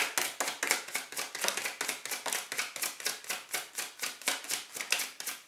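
A deck of tarot cards being shuffled by hand: a fast, even run of card slaps about six a second, ending with one louder slap near the end.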